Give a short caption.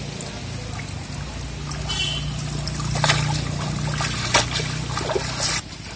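Water pouring and dripping off a wet cast net as it is hauled up out of shallow water.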